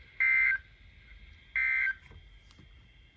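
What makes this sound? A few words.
weather radio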